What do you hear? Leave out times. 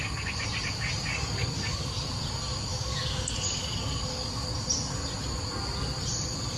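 Outdoor insect chorus: a steady high-pitched trill.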